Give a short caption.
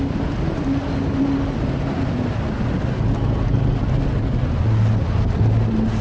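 Engine of a moving vehicle running steadily, with continuous road and wind noise; the engine tone shifts in pitch a few times.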